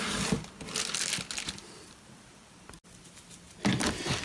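Foam sponge rubbing over a leather briefcase, with faint rustling and crinkling of a plastic sheet, then a quiet stretch. A sharp knock just before four seconds in and handling noise follow as the briefcase is moved and set on its end.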